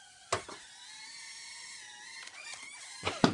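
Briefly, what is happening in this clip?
Tiny quadcopter's propeller motors whining, the pitch wavering up and down as the throttle changes.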